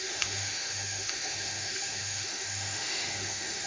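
Steady rush of running water, as from a tap into a sink, with a low hum beneath it and two faint clicks in the first second and a half.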